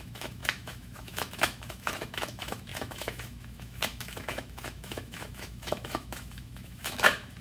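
Tarot deck shuffled by hand: a faint, irregular run of soft card clicks and flicks, several a second, with a few sharper snaps, the strongest about six and a half seconds in.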